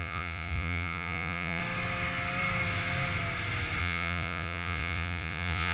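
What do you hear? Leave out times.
Polaris snowmobile engine running while riding a trail.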